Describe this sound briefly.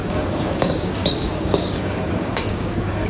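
Gas wok burner running with a steady rumble, while a metal ladle clinks a few times against the wok and bowl.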